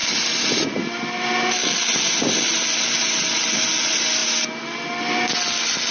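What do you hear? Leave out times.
Flux-core MIG welding with a Titanium MIG 140.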